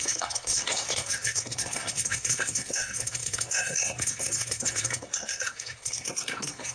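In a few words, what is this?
stirring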